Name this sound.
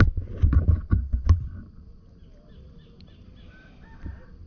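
water splashing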